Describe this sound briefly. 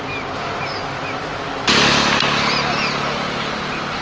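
Small birds chirping throughout.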